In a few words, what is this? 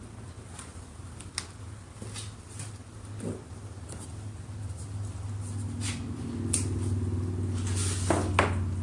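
pipe fittings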